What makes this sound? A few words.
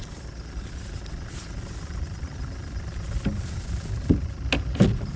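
fishing gear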